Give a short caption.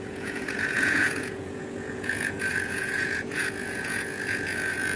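Small DC motor spinning an abrasive cutting disc that grinds through a piece of PVC sheet: a loud, even grinding with a few short breaks.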